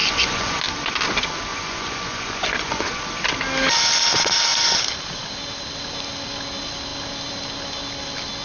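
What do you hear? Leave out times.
Steady hiss with a few small clicks and taps of hard plastic parts being handled on a workbench.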